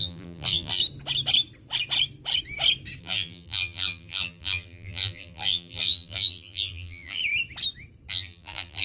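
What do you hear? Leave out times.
Javan myna singing a long, rapid chatter of sharp clicking and whistled notes.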